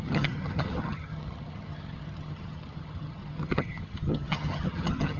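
Bicycle rolling over brick paving: wind buffets the microphone over a low rumble from the tyres, with occasional light knocks and rattles.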